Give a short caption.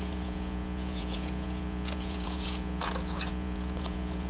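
Steady electrical mains hum with a few light clicks and taps from paper and a journal cover being handled.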